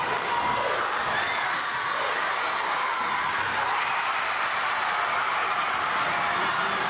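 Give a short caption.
Basketball crowd in a gym cheering and shouting at a game-winning shot, the noise steady and loud throughout.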